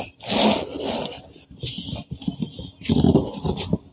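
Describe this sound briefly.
Packing tape on a cardboard box being picked at, peeled and cut open by hand. Irregular scratching and scraping, with a few sharp clicks.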